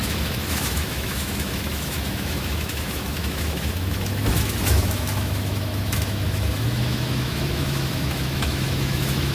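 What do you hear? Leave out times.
Detroit Diesel 8V92TA two-stroke turbocharged V8 pulling a Wanderlodge RV bus on the road, heard from the cab over road noise, freshly rebuilt on one bank with four new pistons and liners.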